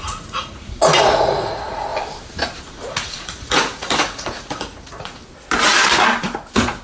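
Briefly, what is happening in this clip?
Tabletop tile saw running as a ceramic floor tile is pushed through the blade.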